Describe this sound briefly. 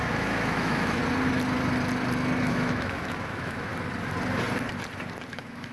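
Small engine of an off-road buggy running while it drives over a rough dirt trail, heard from the seat.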